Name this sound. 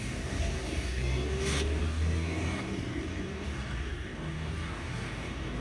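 bird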